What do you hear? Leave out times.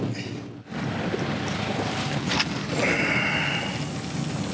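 Boat engine running steadily, with a light rush of wind and water.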